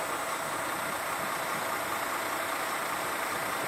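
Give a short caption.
Caterpillar 428E backhoe loader's diesel engine running steadily while the backhoe boom and bucket are worked.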